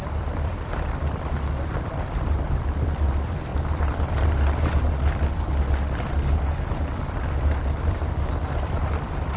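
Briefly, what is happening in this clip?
Wind buffeting a roof-mounted camera's microphone over the steady low rumble of a pickup truck driving on a dirt road, with a few faint knocks from bumps.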